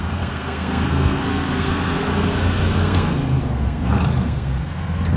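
A motor running with a steady low hum, with a hiss that swells and fades from about a half to three and a half seconds in.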